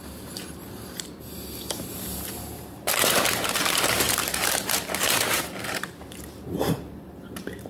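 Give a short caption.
Chewing of crispy fried chicken wings close to the microphone: scattered wet mouth clicks and small bites.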